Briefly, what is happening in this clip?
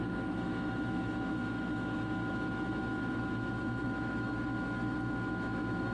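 Rolls-Royce RB211 turbofan engines of a Boeing 767-300 at climb power, heard inside the cabin: a steady, loud rumble of engine and airflow with a steady high whine over it.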